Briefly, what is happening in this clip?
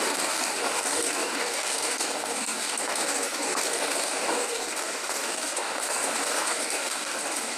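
Plastic toy vehicle wheels rolling over rough asphalt as a chain of toy trucks and cars is towed along by a ribbon: a steady rattle with many small clicks.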